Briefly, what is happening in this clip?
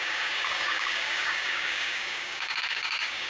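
Steady hiss of room noise.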